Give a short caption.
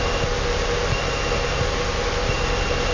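Cessna 152 cabin noise on approach: the four-cylinder Lycoming O-235 engine running at reduced power, with airflow, heard as a steady hiss and hum.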